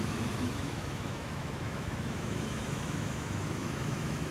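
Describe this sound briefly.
Steady low background rumble with no distinct events, of the kind a running engine or passing traffic gives.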